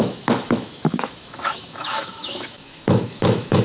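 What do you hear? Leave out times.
A mallet tapping wooden boards down into wet concrete: sharp knocks in short groups, over a steady high insect chorus.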